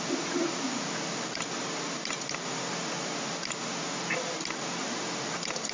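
Computer mouse button clicking: seven sharp clicks spread over the time, two of them quick double clicks, over a steady microphone hiss.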